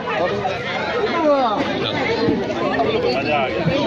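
Several men talking at once: overlapping, indistinct chatter from a group standing close together.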